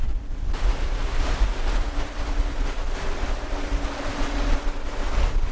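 Strong gusty wind buffeting the microphone with a heavy low rumble and rushing. From about one and a half seconds in, a steady low hum runs underneath it: the docked tour boat's engine running.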